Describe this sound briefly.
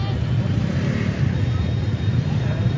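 Busy open-air produce market ambience: scattered voices of vendors and shoppers over a steady low rumble of engines.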